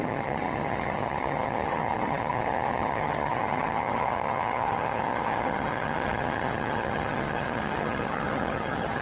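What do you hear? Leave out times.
Interior running noise of a Taiwan High Speed Rail 700T trainset, heard inside the passenger cabin: an even rush of wheel and air noise with a faint steady hum.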